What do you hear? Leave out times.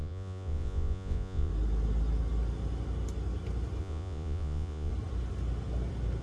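Road train prime mover's diesel engine and tyres rumbling steadily as it drives, heard from inside the cab.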